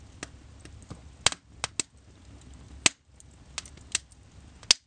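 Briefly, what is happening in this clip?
Log fire in a fireplace crackling, with about ten sharp pops at irregular intervals over the steady low rush of the flames.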